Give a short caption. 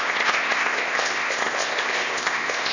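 Audience applauding.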